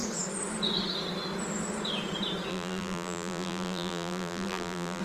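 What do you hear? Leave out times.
Honeybees buzzing in a steady low hum over an open hive crowded with bees while its frames are worked.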